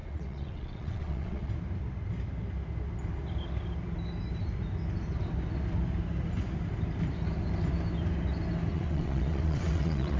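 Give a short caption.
Diesel train on a heritage railway.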